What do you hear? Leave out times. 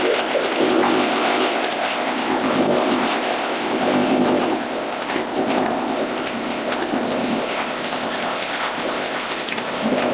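Dragon's Mouth Spring, a hot spring surging and splashing out of its steaming cave: a steady rushing, sloshing water noise with a few sharper splashes.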